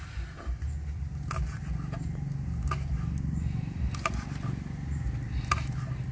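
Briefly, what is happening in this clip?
Kitchen knife slicing fresh red chilies on a wooden chopping board.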